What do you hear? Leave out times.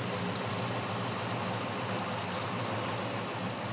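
1957 Chevrolet pickup's engine idling steadily, with no revving.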